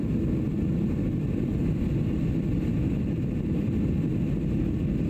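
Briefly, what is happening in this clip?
Steady airliner cabin noise heard inside the passenger cabin: a constant low rumble of engines and rushing air, with a faint thin high tone held throughout.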